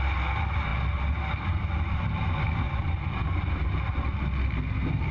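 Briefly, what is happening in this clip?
Sandrail's engine running as it drives. Its low note steps up and down several times as the throttle changes.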